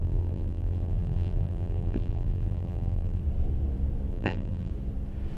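A steady low machine hum with a few faint, short clicks, about one and a half, two and four and a half seconds in.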